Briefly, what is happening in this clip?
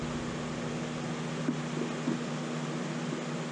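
Steady mechanical hum with an even hiss, like a fan running in the workshop.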